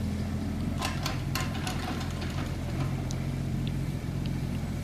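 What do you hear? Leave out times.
Cat licking and grooming a kitten's fur: faint wet licks and rustles in short clusters.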